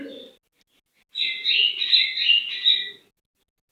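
Birds chirping for about two seconds, shortly after a brief lower call at the start.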